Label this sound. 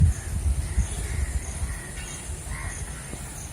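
bird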